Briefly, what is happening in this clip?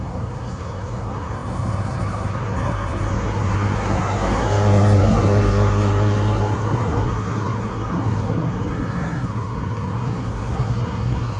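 Road traffic: a motor vehicle passing.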